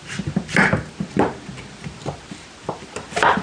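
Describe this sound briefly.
Kitchen knife chopping onion and zucchini on a wooden cutting board, in quick runs of sharp strokes.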